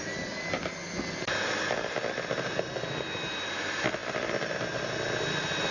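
Electric hand mixer running, its beaters churning mashed purple sweet potato into whipped egg-and-sugar batter. It gives a steady motor whine that steps up louder about a second in.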